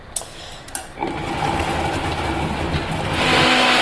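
Two light clicks, then a Vitamix high-speed blender's motor starting about a second in and running steadily through a thick load of tomatoes and sun-dried tomatoes. It grows louder near the end as the speed is turned up.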